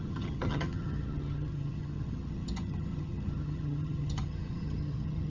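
A few separate computer keyboard keystrokes, sharp taps spaced a second or more apart, over a faint low steady hum.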